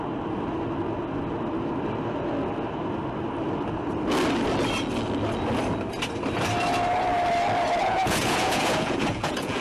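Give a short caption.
Loud road and wind noise inside a car at highway speed.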